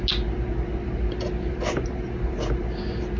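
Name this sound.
palette knife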